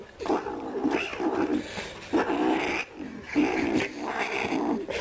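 A kitten yowling in a string of short bouts, each about half a second to a second and a half long, while it bites at a cigarette held to its mouth.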